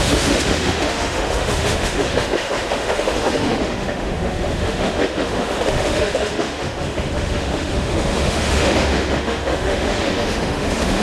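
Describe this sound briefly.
Freight train cars rolling past, with a steady clickety-clack of steel wheels over the rail joints.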